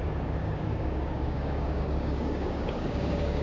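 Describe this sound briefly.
Heavy-duty tow trucks' diesel engines running steadily, a deep rumble with a wavering drone.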